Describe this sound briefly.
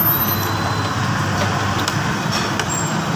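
Spoon and fork clinking lightly on a plate a few times, over a steady rumbling background noise.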